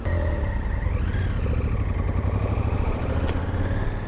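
Onboard sound of a Honda Africa Twin CRF1000 motorcycle under way: a steady low engine drone mixed with wind rumble. A thin whine rises and falls once about a second in, and a single sharp click comes about three and a half seconds in.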